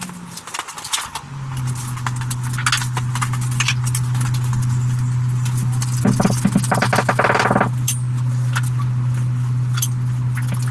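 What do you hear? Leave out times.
Hand tools and metal parts clinking and clanking in scattered bunches while working under a truck to remove its transfer case.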